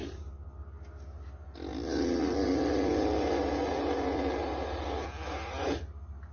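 A toddler imitating a string trimmer with his mouth, a buzzing, wavering vocal drone. One buzz ends just under half a second in, and a longer one starts about one and a half seconds in and lasts about four seconds.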